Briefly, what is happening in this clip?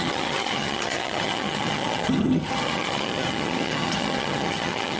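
Chicken pieces frying in a large aluminium wok: a steady sizzle, with a few light clicks of a metal spatula.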